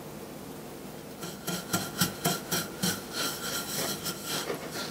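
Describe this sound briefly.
A metal spoon stirring toasted sesame seeds coated in sugar syrup in a glass baking dish, giving quick, irregular scrapes and clicks against the glass.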